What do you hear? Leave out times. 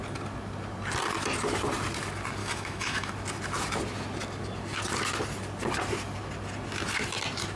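Pages of a thin paper booklet being turned by gloved hands.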